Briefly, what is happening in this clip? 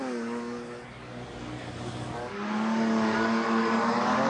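BMW E30 HRT 3.0-litre hillclimb race car engine revving hard. The pitch climbs and falls back several times, in the pattern of upshifts under full acceleration.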